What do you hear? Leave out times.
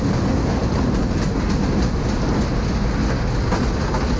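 A dark-ride car rolling along its track with a steady low rumble, with a few sharp clicks along the way.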